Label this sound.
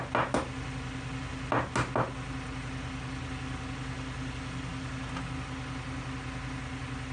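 flower pot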